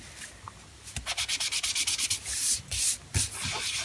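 Foam sponge rubbed and dabbed over embossed cardstock to apply ink: a faint series of short scratchy rubbing strokes, starting about a second in.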